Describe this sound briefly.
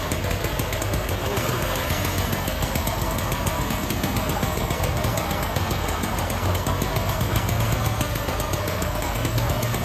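Steady engine drone of fire apparatus running to pump water, under the continuous hiss of hose streams and steam on the burning truck.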